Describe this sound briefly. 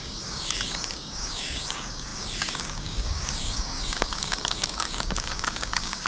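Aerosol spray paint can hissing as black paint is sprayed close onto a concrete wall, in long bursts with a few brief pauses.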